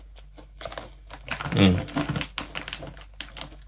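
Clear plastic snack bag crinkling in a run of short crackles as it is handled, with a brief 'mm' from a man about halfway through.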